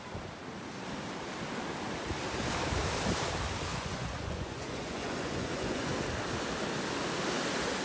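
Waves of a fairly calm sea washing ashore, a steady wash that swells and eases, with wind rumbling on the microphone.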